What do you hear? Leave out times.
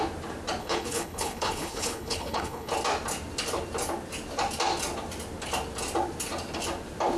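Irregular small clicks and knocks of hands and a hand tool working on a benchtop band saw's metal frame and table while it is being adjusted; the saw's motor is not running.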